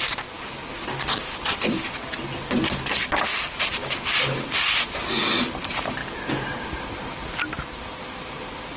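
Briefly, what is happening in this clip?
Paper CD booklet being handled and its pages turned.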